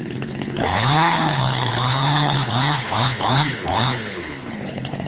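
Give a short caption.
Chinese-made two-stroke chainsaw idling and revved in five bursts, its pitch rising and falling with repeated throttle blips before settling back to idle each time.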